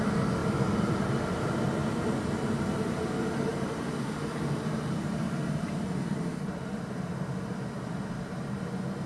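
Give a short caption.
Steady rushing roar of a kiln firing.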